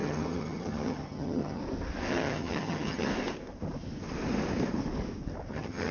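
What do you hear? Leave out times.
Wind buffeting the microphone of a camera riding down a groomed snow run, over a steady hiss of sliding on snow. Several times the hiss swells into a harder scrape as edges bite the snow through turns.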